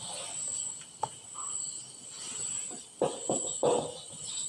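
Marker pen writing on a whiteboard: a few short strokes about three to three and a half seconds in, after a single click. A faint steady high-pitched tone runs underneath.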